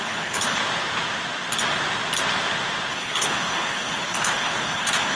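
Computer mouse clicking, about half a dozen single sharp clicks spaced roughly a second apart, over a steady faint hiss.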